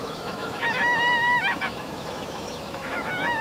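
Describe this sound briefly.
Geese honking faintly.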